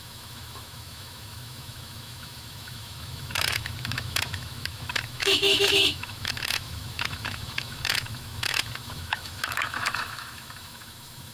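Maruti Suzuki Vitara Brezza driving slowly over a rough gravel and dirt track, with a steady low engine and road hum. From about three and a half to nine and a half seconds in, a run of sharp crunches and knocks comes from stones and bumps under the tyres and suspension.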